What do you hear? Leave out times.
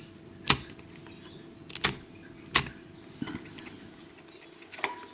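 Spark-Lite thumbwheel flint fire starter being struck over tinder: about half a dozen sharp clicks at irregular intervals.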